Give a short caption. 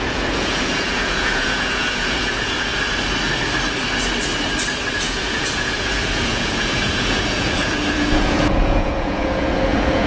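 ÖBB passenger trains rolling past on the rails in a steady rumble.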